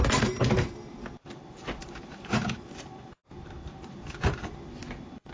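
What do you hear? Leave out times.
Household items being set down and arranged in a kitchen sink cabinet: clear plastic organizer bins and spray bottles knock and clack against each other and the cabinet floor.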